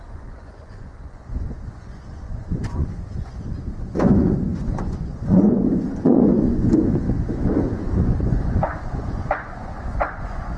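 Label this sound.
wood knocks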